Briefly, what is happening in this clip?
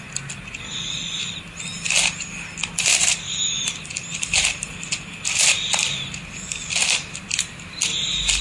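Plastic 9×9 twisty-puzzle cube's layers clicking and clacking as they are turned by hand, in irregular single clicks and short runs.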